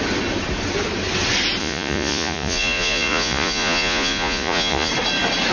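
Freight train of covered hopper cars rolling past, a steady rumble of wheels on rail with repeated sharp clicks as the wheels cross rail joints.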